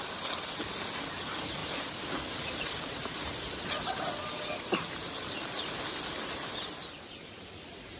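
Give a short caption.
A wooden spatula stirring curry in a steel pan, with a few dull knocks against the pan.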